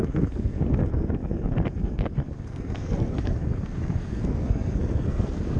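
Wind buffeting the microphone of a camera on a mountain bike riding down a loose gravel track, a steady rumble with many small clicks and knocks from the tyres and the bike rattling over stones.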